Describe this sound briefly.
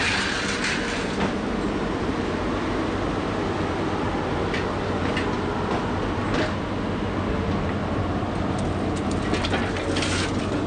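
Scrap material handler's engine and hydraulics running steadily, a constant hum with a few steady tones, while its orange-peel grapple works a pile of scrap metal and appliances, giving occasional sharp metallic clanks.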